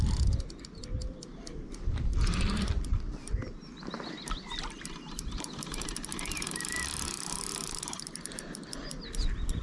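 Fishing reel clicking in fast runs of ticks while a hooked fish is played in, the ticks densest near the start and again near the end.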